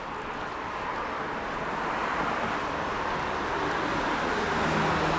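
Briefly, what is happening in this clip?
City road traffic: several cars passing one after another, the noise swelling and fading in turn.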